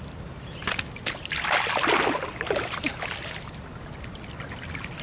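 Splashing in shallow river water as a freshly caught snakehead is handled at the water's edge. A couple of sharp clicks come about a second in, then a burst of splashing and sloshing lasts about a second and a half.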